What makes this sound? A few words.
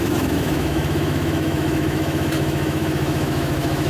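ATV engine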